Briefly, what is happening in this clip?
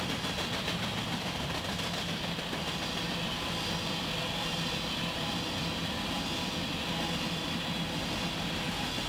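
Freight train of CSX covered hopper cars rolling past, a loud, steady rumble and rattle of steel wheels on the rails.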